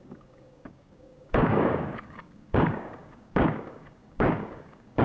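Shotgun firing five rounds of 00 buckshot in quick succession, about a second apart. Each shot is a sharp report with a short echo trailing after it.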